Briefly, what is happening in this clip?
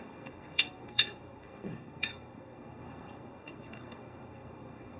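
A metal fork clinking against glass dishes while eating.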